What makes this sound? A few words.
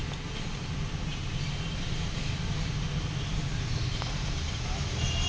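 background noise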